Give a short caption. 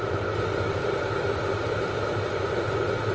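Vevor portable diesel air heater running at full output: a steady blower fan and burner roar with a constant whine.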